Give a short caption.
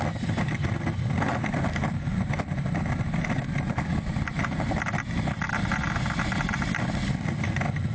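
Onboard sound of an ice-racing car's engine running hard with tyre noise on the ice, a continuous low, loud rumble that swells higher at a few points as it drives the course.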